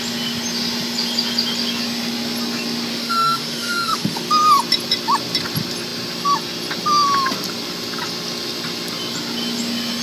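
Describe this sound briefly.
Rhodesian Ridgeback puppy whining: a run of short, high-pitched whimpers, several falling in pitch, over a steady low hum.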